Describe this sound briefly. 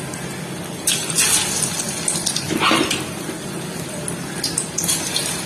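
Batter-coated cauliflower pieces deep-frying in hot oil in a kadai: a faint steady sizzle with scattered pops and crackles.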